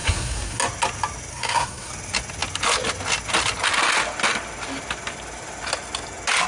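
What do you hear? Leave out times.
Irregular clicks, knocks and clatter of hand tools and a plastic valve cover being worked loose and lifted off a BMW N20 four-cylinder engine.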